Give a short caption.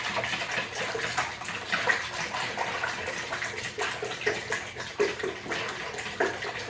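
Pudding mix and milk being stirred briskly in a large mixing bowl: fast, wet sloshing and scraping of the utensil against the bowl.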